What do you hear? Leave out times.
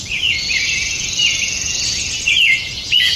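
Several songbirds singing over one another, with many quick chirps and slurred notes and a fast trill.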